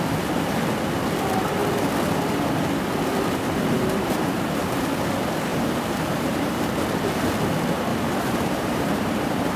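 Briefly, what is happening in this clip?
Steady, even hiss of background noise, with faint voices underneath.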